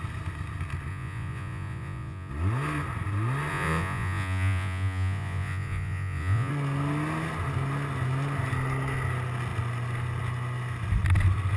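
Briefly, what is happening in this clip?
2005 Ski-Doo GSX 600's two-stroke twin engine running steadily.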